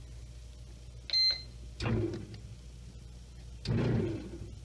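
Bread machine's control panel giving one short high beep as a button is pressed, about a second in, followed by two short low mechanical sounds about two seconds apart.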